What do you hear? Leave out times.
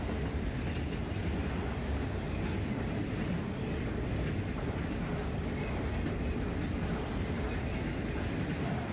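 Freight train of autorack cars rolling past close by: a steady, loud rumble of steel wheels on the rails, with scattered light clicks.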